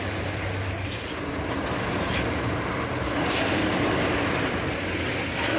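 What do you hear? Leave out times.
Small waves breaking and washing up a pebble beach, in several surges, with wind buffeting the microphone.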